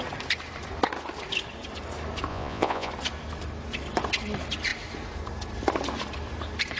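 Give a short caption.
Tennis rally on a hard court.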